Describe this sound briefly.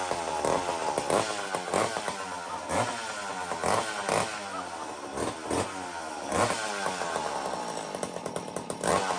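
Old McCulloch chainsaw's two-stroke engine running unevenly.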